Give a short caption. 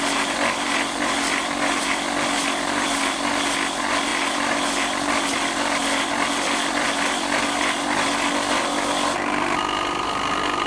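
Motor-driven spinning disc shaving the fibrous husk off a young coconut: a steady machine whine with a coarse rasping as the husk is ground away.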